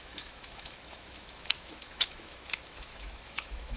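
Pork belly frying in a hot frying pan: the fat sizzles steadily with many sharp, irregular crackling pops of spitting grease.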